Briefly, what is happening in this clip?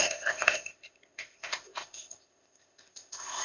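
Craft materials handled on a work table while a tape measure is fetched and laid out.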